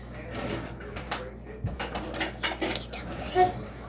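Light clinking and clattering of dishes and utensils being handled on a kitchen counter, a quick run of sharp clicks through the middle seconds.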